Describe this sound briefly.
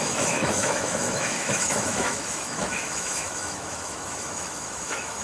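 Two steam locomotives, Caledonian Railway 0-6-0 No. 828 and Jinty 3F 0-6-0T No. 47406, running past close by: wheel and rail noise with steam escaping, fading as they move away.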